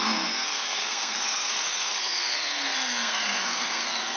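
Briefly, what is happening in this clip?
Electric miter saw running at full speed with a high steady whine.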